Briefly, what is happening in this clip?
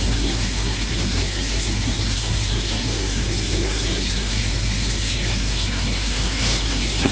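Water pouring and trickling steadily into a koi pond, with an even low hum underneath.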